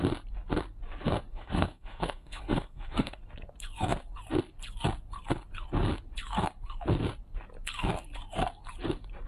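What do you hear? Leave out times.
Hard ice coated in matcha powder being bitten and chewed close to the microphone.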